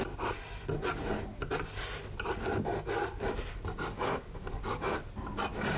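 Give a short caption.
Steel G-pen dip nib scratching across paper in short inking strokes.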